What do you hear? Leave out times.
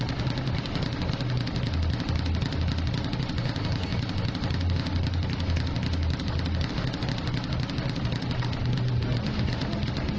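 Speed bag being punched continuously, the leather bag drumming against its wooden rebound board in a rapid, steady, machine-gun-like rattle.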